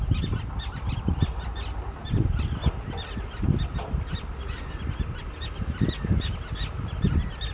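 Common tern colony calling: many short, high, harsh calls overlapping throughout, over irregular low rumbles.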